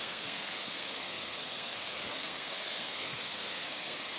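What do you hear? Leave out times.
Waterfall plunging into a pool.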